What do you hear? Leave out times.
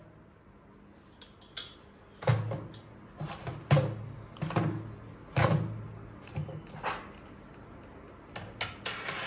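Motorised dinosaur track toy overdriven at 31 volts: its small motor and plastic gears run with a loud steady mechanical rattle and a high steady whine.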